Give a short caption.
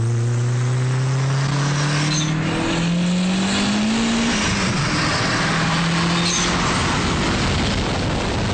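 Audi A3 with a big Holset HX35 turbo accelerating hard, heard from inside the cabin. The engine note climbs in pitch through each gear and drops at every upshift, over several gears. A high whistle appears after several of the shifts.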